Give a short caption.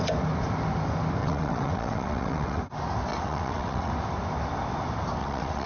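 A low, steady background hum and rumble, broken by two brief dropouts.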